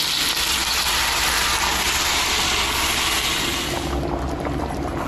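Steady sizzling hiss of shredded pork frying in hot oil as blended guajillo chile salsa is poured in through a plastic colander. About four seconds in it drops to the quieter bubbling of the red sauce simmering in the pot.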